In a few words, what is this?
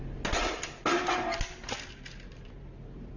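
toy gun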